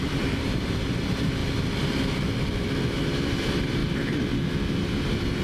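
Taotao Zummer 50cc four-stroke scooter engine running steadily at cruising speed, with wind rumble on the microphone.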